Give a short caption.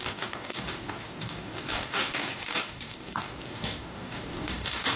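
Shiny yellow plastic parcel wrapping being torn and peeled off by hand: irregular crinkling and ripping.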